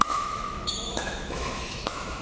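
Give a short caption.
A handful of sharp, irregular knocks ringing in a gymnasium.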